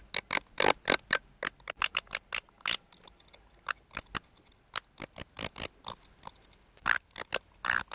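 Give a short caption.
Hand carving tool cutting into a wooden handle blank.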